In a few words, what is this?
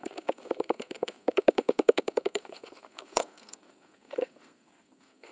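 digging tool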